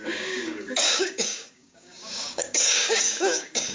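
A person coughing hard after a dab hit from a glass bong, in two fits with a short gap between them, mixed with laughter.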